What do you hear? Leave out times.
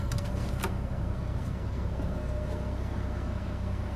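Hino bus diesel engine idling steadily in neutral, heard from inside the passenger cabin.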